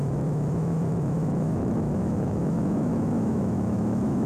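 Heavily distorted, processed audio from a logo-effects edit: a loud, steady, noisy rumble with a low droning pitch that wavers and creeps slightly higher near the end.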